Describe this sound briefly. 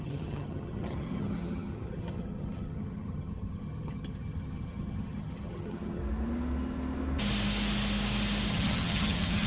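Diesel tractor engines running steadily, driving a corn-cracking mill and auger as a grain trailer unloads.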